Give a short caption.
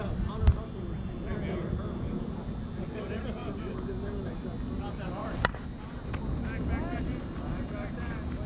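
Scattered, faint players' voices and calls across the field.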